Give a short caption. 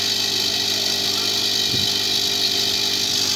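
Vibratory bowl feeder running with a load of small metal washers. Its electromagnetic drive gives a steady hum under a dense, even rattle of washers vibrating along the bowl's track.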